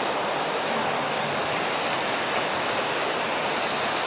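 Insects chirring steadily in the summer grass, a continuous faint high-pitched buzz with a light background hiss.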